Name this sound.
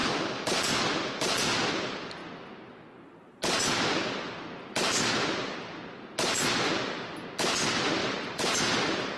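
rifle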